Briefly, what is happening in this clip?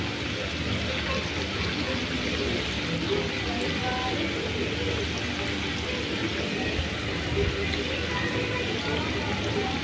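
Battered okra and potato finger chips deep-frying in hot oil in a kadai: a steady, even sizzle of bubbling oil.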